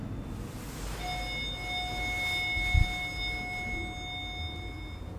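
Glass passenger elevator car running in its shaft with a low rumble. A steady, high ringing tone with several overtones starts about a second in, holds for about four seconds and then stops. A dull thump comes near the middle.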